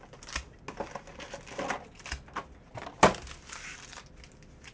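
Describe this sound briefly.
Crinkling and tearing of wrapping as a sealed Panini Mosaic basketball hobby box and its card packs are ripped open by hand, with irregular clicks and taps of cardboard and cards being handled.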